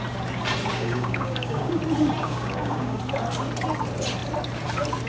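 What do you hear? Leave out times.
Artificial rain inside a car sculpture: water trickling and pattering in many small drips on the glass and interior, over a steady low hum.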